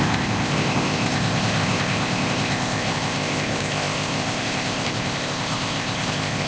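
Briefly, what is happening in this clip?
Large band sawmill running steadily, its drive and blade giving a continuous machine hum with a hiss above it.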